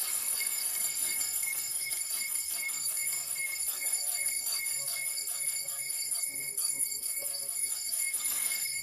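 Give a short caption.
Hindu puja hand bell (ghanta) rung rapidly without pause, a loud steady ringing of several high bell tones.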